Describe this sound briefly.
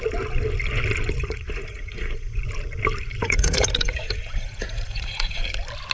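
Sea water sloshing and gurgling around a camera that dips below and breaks the surface, heard muffled and bubbly while it is under, over a steady low rumble.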